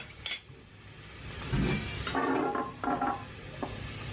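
Canned chickpeas and their liquid pouring out of the tin into a stainless-steel colander, splashing and rattling against the perforated metal with a metallic ring. Two sharp clicks near the start come from the opened can being handled before it is tipped.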